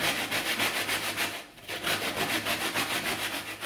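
Hard, stale bread being grated by hand on the fine side of a metal box grater: quick, even scraping strokes, about five a second, with a short pause a little under two seconds in.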